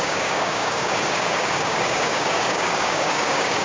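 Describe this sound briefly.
Rain falling steadily: a dense, even hiss with no single drops or gusts standing out.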